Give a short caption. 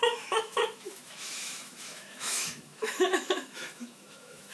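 Laughter mixed with heavy breathing and gasps from someone with a mouth burning from a ghost chili pepper.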